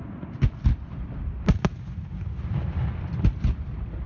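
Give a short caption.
Aerial firework shells bursting in a display.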